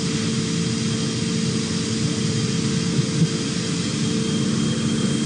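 Steady running noise of a CNC machining center with no cutting going on: an even hiss over a low, steady machine hum.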